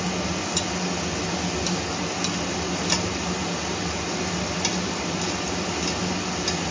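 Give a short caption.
Hot oil sizzling steadily in a kadai as a spinach-dough katori deep-fries around a steel bowl mould on a low flame, with scattered sharp pops and crackles. A steady low hum runs underneath.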